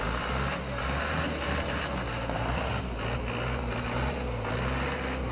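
Tow truck's engine running steadily.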